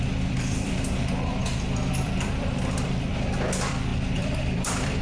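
Sheet-metal control box and wire bundle of a split air-conditioner's indoor unit being handled, giving scattered clicks and rustles, the loudest about three and a half and four and a half seconds in, over a steady low hum.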